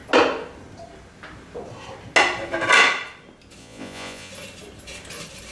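Metal handvo maker, used as a cake mould, knocked and tapped while flour is shaken around its greased inside. There are three sharp knocks with a short ring, about half a second, two and two and a half seconds in, followed by softer rattling.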